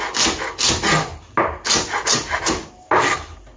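Chef's knife chopping green pea pods on a wooden cutting board, about two cuts a second, with each stroke knocking the blade against the board; the chopping stops about three seconds in.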